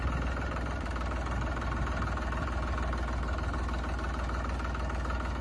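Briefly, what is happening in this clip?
Tractor engine running steadily: a low, even hum with a steady higher tone over it, unchanging throughout.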